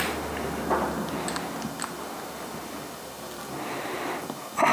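Soft scattered clicks and light scraping as a small Phillips wrench tightens a clamp screw on a pair of binoculars. A loud, sharp knock comes near the end.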